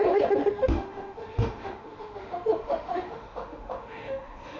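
A few people laughing and calling out, loudest in the first second, with two sharp thumps about a second and one and a half seconds in.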